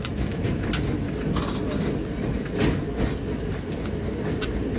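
1911 electric tram running along street track, heard from inside the car: a steady low rumble of wheels on the rails with frequent clicks and knocks, one louder knock near the middle.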